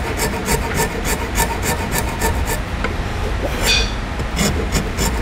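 Steel file rasping across a walnut gun-grip panel in quick, even strokes, several a second, with two heavier strokes about three and a half and four and a half seconds in.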